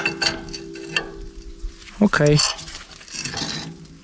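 Light metallic clicks and taps from a gloved hand handling the steel packer roller of a disc harrow, over a steady metal ring that fades away during the first half.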